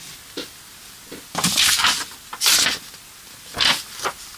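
A few short, quiet rustles and light knocks from hands handling things on a tabletop.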